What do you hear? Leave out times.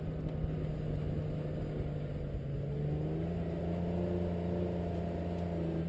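Mitsubishi Pajero's V6 engine pulling the 4x4 along a snowy track, with rough tyre and road noise under a steady engine note.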